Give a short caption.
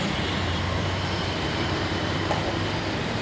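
Steady city road traffic: car, bus, motorcycle and auto-rickshaw engines with tyre noise.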